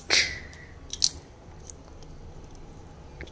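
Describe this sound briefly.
Plastic Lego pieces being handled: a few short soft scrapes and rustles.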